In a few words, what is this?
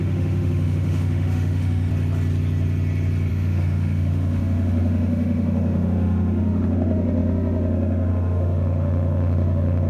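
truck engine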